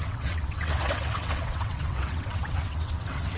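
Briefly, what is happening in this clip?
A dog whimpering and yipping in short calls while it splashes through shallow water.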